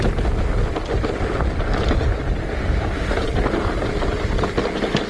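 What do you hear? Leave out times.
Wind buffeting the action-camera microphone during a ride on an electric mountain bike on a dirt trail, with a steady rolling noise underneath.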